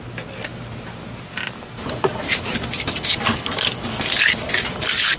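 A quick run of crackling scrapes from hand work on a glass tray. It starts about one and a half seconds in, grows louder and cuts off suddenly near the end.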